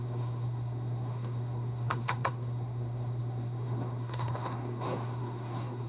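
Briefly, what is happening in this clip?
A kitten playing on a fabric couch: two quick sets of three sharp clicks.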